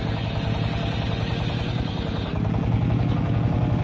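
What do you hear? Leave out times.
Belt-driven sawmill circular saw ripping wooden planks, with the diesel engine that drives it running steadily underneath.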